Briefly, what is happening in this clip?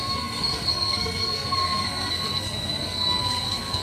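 Freight cars moving slowly during shunting, their steel wheels squealing against the rail in a steady high whine of several held tones that waver slightly, over a low rolling rumble.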